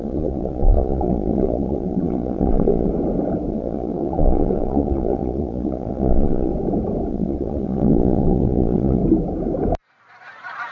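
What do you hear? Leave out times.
A few short, high calls that sweep downward, over a light steady hiss.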